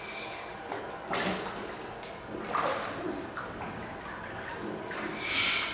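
Seal pups splashing and moving about in a small pool, water sloshing throughout, with three louder splashes, the last near the end.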